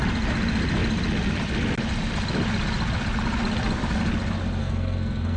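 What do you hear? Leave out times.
A boat's engine running under way, with a steady drone over wind and water rush.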